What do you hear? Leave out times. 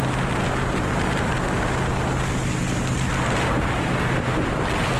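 Harley-Davidson FXDB's V-twin engine running steadily at highway cruising speed, with wind rushing over the microphone.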